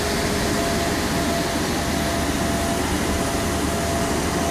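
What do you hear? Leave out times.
ICM Tremocity street sweeper on a Multicar Tremo CS running as it sweeps.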